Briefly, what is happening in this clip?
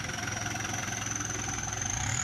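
Modified Fiat tractor's turbocharged four-cylinder diesel engine running steadily.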